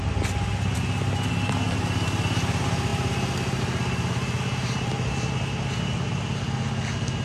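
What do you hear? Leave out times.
Ford F-150 Raptor pickup's engine idling steadily, a low even rumble.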